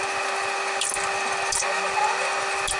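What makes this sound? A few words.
safety razor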